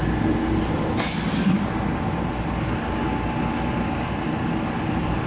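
Steady hum and hiss of running factory machinery, with a thin steady whine. Two short handling noises, each a hissing scrape with a dull thud, come at the start and about one and a half seconds in.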